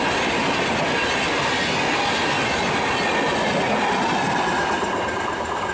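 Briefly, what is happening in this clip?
Kamrup Express passenger train with LHB coaches running past at speed, a steady rumble of wheels on the rails.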